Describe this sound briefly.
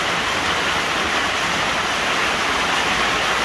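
Rain falling steadily, a constant even hiss that does not change.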